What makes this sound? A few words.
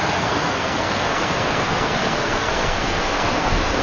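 spillway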